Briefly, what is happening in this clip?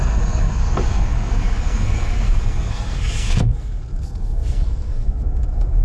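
Car engine running, heard from inside the cabin.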